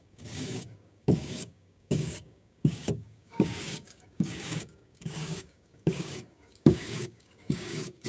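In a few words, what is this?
scraping wood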